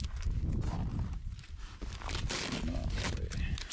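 A paper target sticker is peeled and torn off a cardboard target backer, with a couple of short, rough tearing rasps in the second half, over a steady low rumble.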